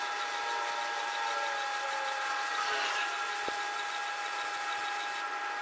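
MIG welding arc on heavy steel, with wire feeding into the joint, crackling and hissing steadily while a filler pass goes into a gap. The arc breaks off near the end.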